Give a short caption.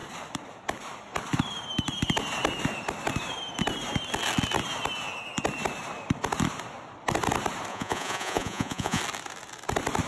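Consumer fireworks going off in a rapid barrage of pops and crackling bursts.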